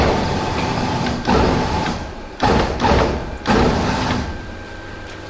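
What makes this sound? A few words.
vehicle suspension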